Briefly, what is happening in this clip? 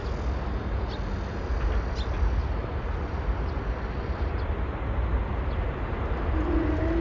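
Twin-engine jet airliner on the runway.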